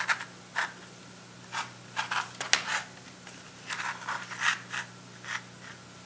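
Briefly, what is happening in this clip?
Glossy paper pages of a CD booklet being turned and handled by hand.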